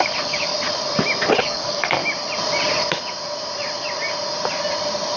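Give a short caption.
Night-time insect chorus.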